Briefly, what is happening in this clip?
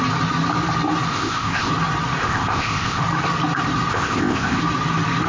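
Bathroom tap running into a sink while a mask-application brush is rinsed under it, with a steady whistle in the flow.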